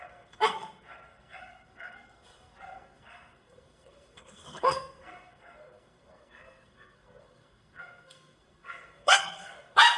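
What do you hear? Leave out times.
Miniature pinscher barking.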